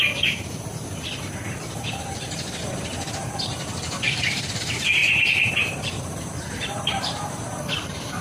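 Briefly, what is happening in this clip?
Forest ambience of small birds chirping in short, scattered calls.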